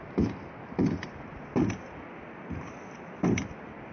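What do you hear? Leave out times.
Metal bucket of a homemade bicycle-wheel snow loader knocking as it is jolted back and forth at the roof edge.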